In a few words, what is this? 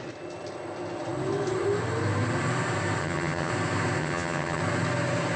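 lathe motor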